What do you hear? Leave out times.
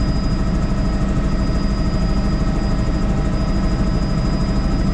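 Helicopter rotor and engine running steadily: a loud, constant drone with a thin high whine above it.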